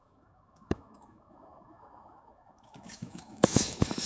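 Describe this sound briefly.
Two dogs play-fighting on grass.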